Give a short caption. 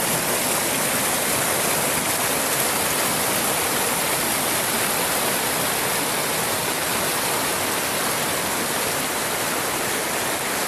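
Fast river water rushing over rocks in rapids, a steady loud rush with no change.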